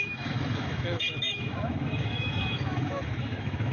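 Street traffic: vehicle engines running steadily, with short horn toots, one just as it starts and a couple more about a second in.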